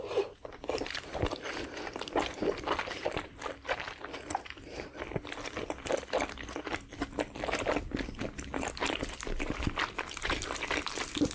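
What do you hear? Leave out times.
Close-miked eating sounds: a person biting and chewing a sauce-coated dumpling and soft cheese-topped spicy noodles, a dense run of small wet mouth clicks.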